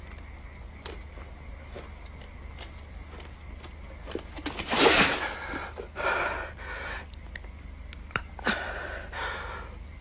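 A man crashes into undergrowth with a loud rustling rush about halfway through, then gasps for breath twice with a strained wheeze as he lies in the bushes. Faint scattered clicks run under it.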